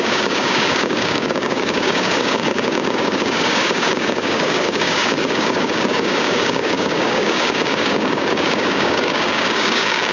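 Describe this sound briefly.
Aerial fireworks display: shells bursting in quick succession under a dense, continuous crackle from the glittering stars.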